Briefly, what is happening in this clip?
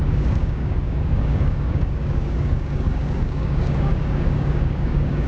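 Steady low drone of a ship's engines, with a constant hum and wind rumbling on the microphone.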